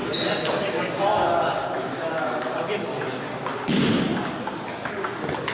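Table tennis balls clicking off tables and paddles from several tables in a large echoing hall, over indistinct background voices. A louder thump comes about three and a half seconds in.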